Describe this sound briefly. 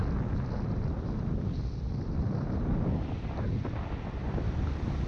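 Wind buffeting the microphone during a fast downhill run on cross-country skis, with the steady hiss and scrape of skis sliding in snow tracks.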